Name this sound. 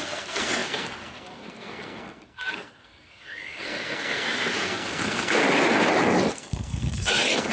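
RC truck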